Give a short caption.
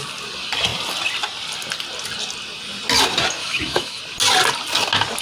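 Long metal ladle stirring a chicken stew in a large aluminium wok, over a faint steady simmering hiss.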